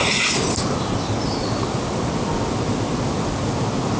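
A brief rustle of the album's pages being handled, ending in a light click just before a second in; then faint room tone.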